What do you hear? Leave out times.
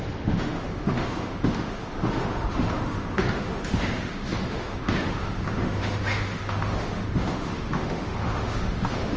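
Footsteps walking over stone and tiled paving through an arched passageway, short steps repeating throughout, over a low steady hum.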